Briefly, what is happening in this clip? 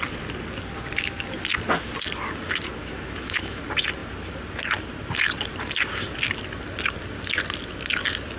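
Mouth sounds of a person eating mutton biryani by hand.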